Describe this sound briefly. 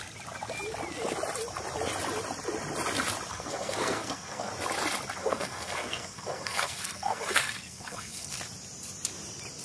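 Wading footsteps through shallow lake water.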